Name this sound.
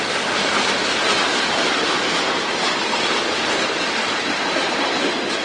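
freight train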